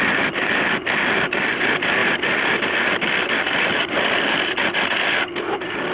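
Turning gouge cutting a spinning dead-ash bowl blank on a wood lathe: a continuous rough shearing hiss of the tool in the wood, broken by many brief dropouts.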